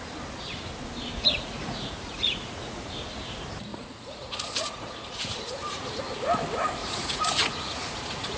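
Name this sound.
onion peeling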